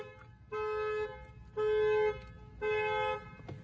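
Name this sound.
car alarm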